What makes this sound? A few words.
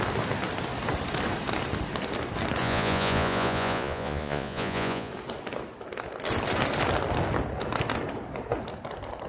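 fireworks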